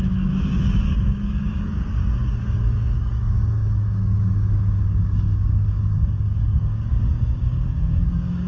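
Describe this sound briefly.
Snowmobile engine running while riding along a trail.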